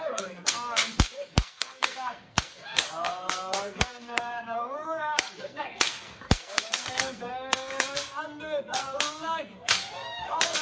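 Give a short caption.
Two whips being cracked, one in each hand.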